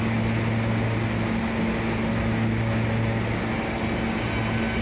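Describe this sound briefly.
New York City subway train noise.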